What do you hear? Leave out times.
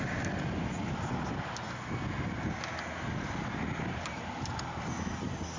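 Chevrolet Vortec 5.3L V8 idling steadily, heard from inside the truck's cab.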